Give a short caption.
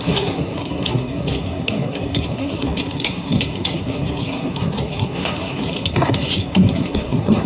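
Heavy rain falling steadily.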